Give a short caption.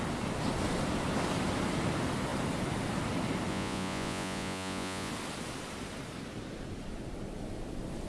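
Sea surf.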